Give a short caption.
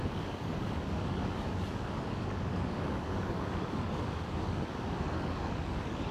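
Steady road traffic noise, a continuous low rumble with no single vehicle standing out.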